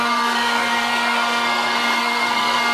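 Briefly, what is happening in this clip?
Popcorn vending machine running mid-cycle, with a steady, even motor and fan hum.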